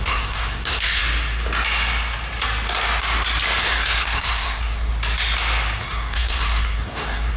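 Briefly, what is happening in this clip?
Flat mop being pushed in quick back-and-forth strokes over a glossy tiled floor.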